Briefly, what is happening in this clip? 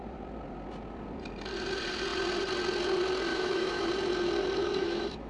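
A wood lathe running while a hand-held turning tool cuts a small wooden spigot.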